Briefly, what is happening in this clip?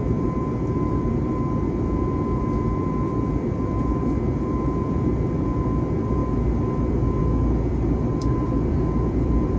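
In-cabin sound of an Airbus A321neo in flight over the wing: its CFM LEAP-1A turbofans and the rushing airflow make a steady, deep rumble with a constant high tone running over it.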